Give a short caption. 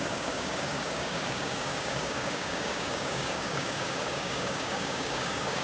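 Small waterfall and mountain stream rushing over boulders: a steady, unbroken rush of water.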